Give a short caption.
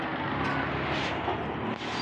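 Steady street noise, a continuous rushing with background voices mixed in.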